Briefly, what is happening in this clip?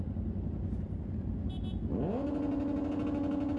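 Motorcycle on the move: a steady rumble of engine and wind noise.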